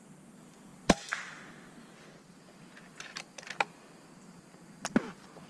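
A .25-calibre Umarex Origin PCP air rifle fires once, about half a second in: a sharp crack with a short fading tail, followed a moment later by a fainter crack. The shot that drops a squirrel. Several lighter clicks and knocks follow over the next few seconds.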